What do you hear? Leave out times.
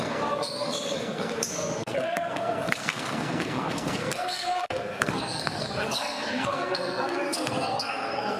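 Live sound of a basketball game in a reverberant gymnasium: a basketball bouncing on the hardwood floor amid players' voices and calls.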